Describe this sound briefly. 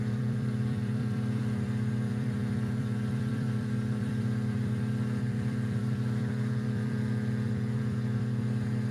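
Rotax 582 two-stroke twin engine and three-blade propeller of a Spectrum Beaver ultralight at takeoff power.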